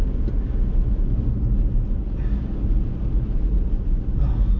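Car driving through a snowstorm, heard from inside the cabin: a steady low rumble of engine, tyres and wind.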